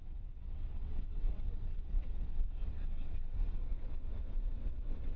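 Steady low rumble of engine and road noise heard from inside a moving vehicle driving on a concrete road.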